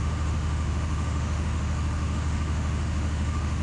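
A large vehicle's engine idling steadily, a low even throb, under a continuous hiss.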